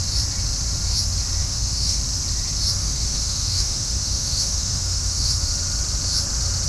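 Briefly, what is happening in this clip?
Steady high-pitched chorus of insects.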